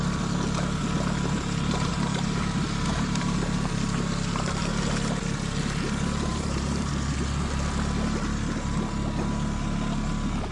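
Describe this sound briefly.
Motorboat engine running steadily, with a loud low hum.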